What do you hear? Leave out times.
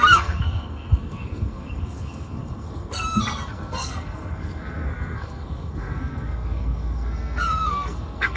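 Gulls and crows calling outdoors.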